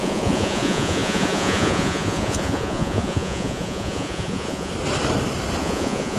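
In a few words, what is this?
ocean surf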